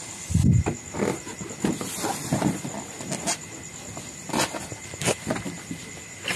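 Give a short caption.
Rubber balloons being waved and handled close to the microphone.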